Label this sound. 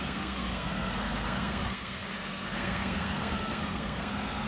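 truck engine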